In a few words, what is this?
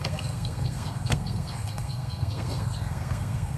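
animal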